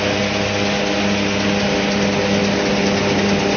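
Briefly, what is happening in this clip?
New red stationary crop-processing machine running steadily.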